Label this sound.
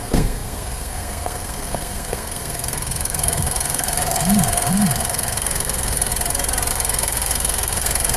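diesel engine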